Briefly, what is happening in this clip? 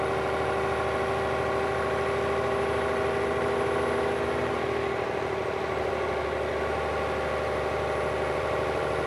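Volvo B12B coach's DH12E 12-litre six-cylinder diesel idling steadily.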